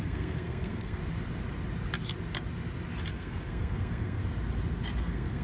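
Steady low background rumble outdoors, with a few light clicks from a clear plastic tub of lettuce seeds being handled, about one and a half, two and a half and four and a half seconds in.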